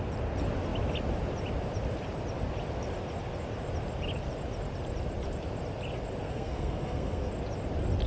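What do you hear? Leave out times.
Outdoor ambience.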